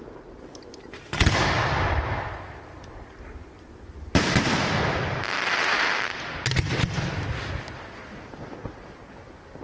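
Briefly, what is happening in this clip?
Fireworks display.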